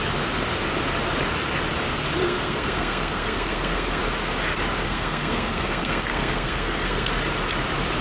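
A few faint crunching ticks of cats chewing horsetail stems, over a steady even hiss of outdoor background noise.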